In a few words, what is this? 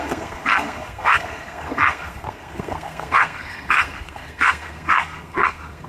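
dog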